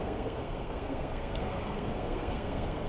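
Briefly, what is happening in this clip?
Wind rushing over an action camera's microphone on a tandem paraglider in flight.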